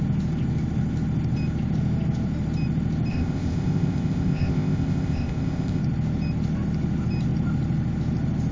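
Diesel standby generator engine running steadily at about 1566 rpm with no load connected, a loud even drone. Faint short high beeps come now and then.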